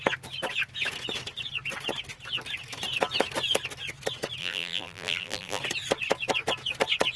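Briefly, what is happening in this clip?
Machete blade chopping feed on a wooden plank in quick, repeated knocks, with chickens clucking throughout.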